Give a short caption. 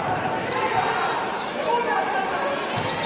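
Basketball arena sound: a crowd murmuring with scattered voices and shouts, and a basketball being dribbled on the hardwood court, heard as repeated short bounces.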